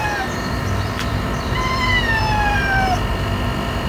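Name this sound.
cat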